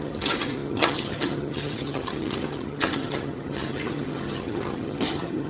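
Irregular light clicks and rustles of packets of fishing hooks being handled and hung in the top tray of a plastic tackle box.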